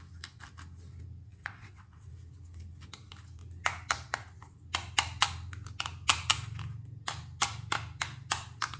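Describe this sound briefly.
Knife cutting fruit on a cutting board.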